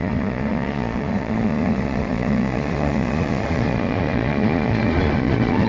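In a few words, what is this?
train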